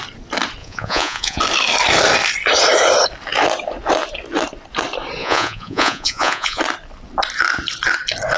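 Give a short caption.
Close mouth sounds of a person biting and chewing seedy, juicy passion-fruit pulp: many rapid crisp crunches and wet chewing.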